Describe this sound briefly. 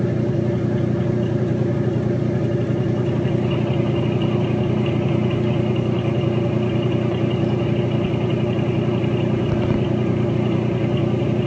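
A steady low mechanical hum with no breaks.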